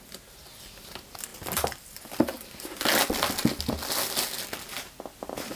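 Clear plastic wrap on a new iPad Pro box crinkling as it is torn open by its tab and pulled off by hand, in scattered rustles and small crackles that are loudest about three to four and a half seconds in.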